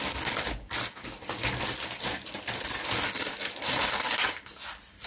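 Handling of a portable home sleep-study kit's belts, cables and plastic sensors: irregular rustling with many small clicks, and one sharp click a little before the end.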